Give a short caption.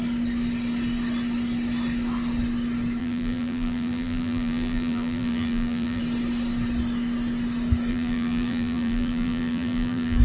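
Hot air rework station blowing on a surface-mount chip to melt its solder joints for removal: a steady hum with an even rush of air.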